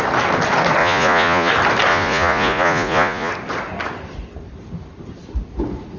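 Audience applauding, the clapping dying away about four seconds in. A few faint low thumps follow near the end.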